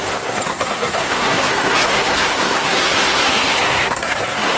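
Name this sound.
bicycle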